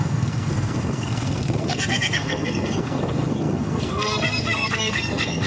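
Motor scooter engine running steadily in slow street traffic. About one and a half seconds in, a busy run of high, quick honking calls begins and grows thicker past the middle.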